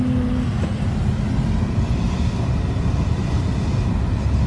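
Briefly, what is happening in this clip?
Interior road and engine noise of a Jeep rolling slowly, heard from inside the cabin: a steady low rumble.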